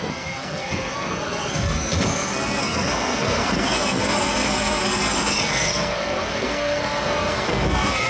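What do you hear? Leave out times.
Electric ride-on toy car's motor and gearbox whining, rising and falling in pitch as it speeds up and slows, with its plastic wheels rumbling and knocking on a wooden floor.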